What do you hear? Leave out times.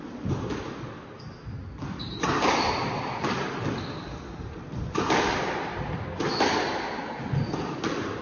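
A squash rally.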